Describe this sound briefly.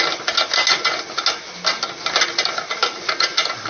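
Socket ratchet clicking in short, irregular runs as an exhaust nut is wound onto its stud.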